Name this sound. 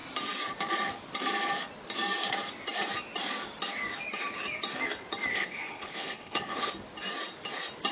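wiping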